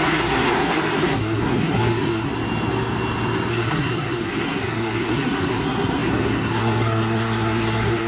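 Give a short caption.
Motor grader's diesel engine running steadily under load while it grades a dirt road, a constant heavy drone with a higher whine that wavers up and down in pitch.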